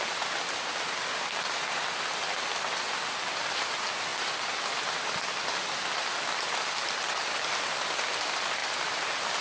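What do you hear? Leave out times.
Recorded rain ambience: a steady, even hiss of rain falling, with occasional sharper single drop ticks.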